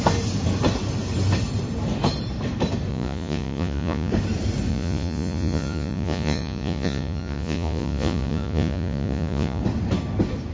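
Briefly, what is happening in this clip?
CNR-built passenger coaches of a State Railway of Thailand special express rolling past as the train pulls out.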